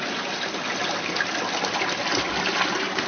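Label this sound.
running water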